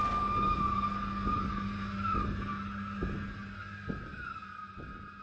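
Eerie horror-film score drone: a low sustained hum under a thin, slightly wavering high tone, with a few soft irregular ticks, fading toward the end.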